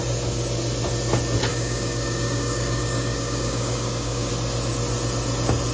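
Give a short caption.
Machines running to pressurize a soft-shell hyperbaric chamber.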